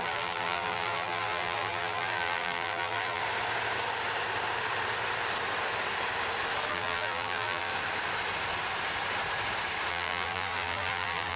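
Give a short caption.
Diesel engine of a SAME farm tractor working hard at a steady pitch as it hauls a weight-transfer pulling sled, a loud even noise that holds throughout.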